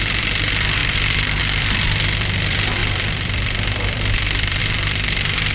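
Steady hiss with a low, even hum: the background noise of an old soundtrack, with no other sound standing out.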